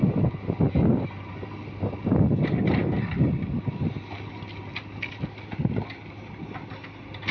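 JCB 3DX backhoe loader's diesel engine running under load as the bucket digs into a rocky slope. Loose rocks clatter about two and a half seconds in, and a sharp crash of rock comes right at the end as a boulder is shoved down.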